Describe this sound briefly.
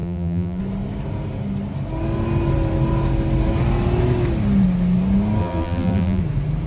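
Off-road vehicle engines revving hard through mud, the pitch rising and falling again and again.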